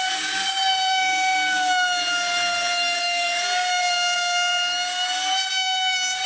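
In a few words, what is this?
power tool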